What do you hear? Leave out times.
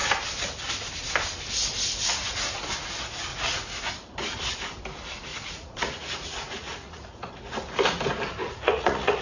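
Detailing brush scrubbing a foam-covered car engine bay: repeated rough rubbing strokes.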